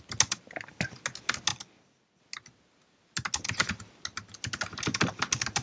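Typing on a computer keyboard: a quick burst of keystrokes, a pause of about a second and a half with one stray key, then a longer, steady run of typing.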